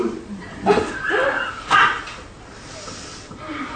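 A woman's wordless vocal sounds: short cries that slide up and down in pitch, with a sharp, loud outburst about two seconds in, then quieter sounds.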